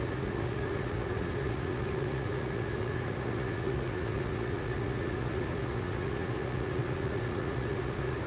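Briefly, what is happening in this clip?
Aquarium air pump and air-driven filter running: a steady low hum with a faint higher tone over an even hiss.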